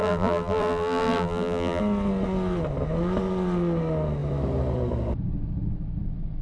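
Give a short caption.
Kawasaki Z1000 inline-four motorcycle engine under hard acceleration for a pickup test.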